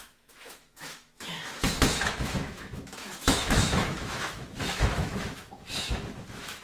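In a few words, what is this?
footsteps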